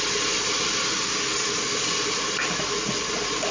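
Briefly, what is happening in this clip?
Broth poured into a hot stainless stockpot onto browned, caramelised onion, carrot and beef scraps, hissing and sizzling as it deglazes the pot base.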